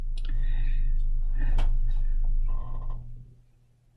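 Handling noise as a painted plastic model aircraft is lifted and moved up close: a low rumble lasting about three seconds, with a few light clicks, dying away near the end.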